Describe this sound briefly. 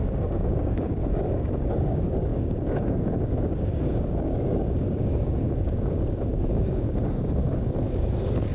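Heavy wind buffeting the microphone of a moving bicycle: a loud, steady rumble.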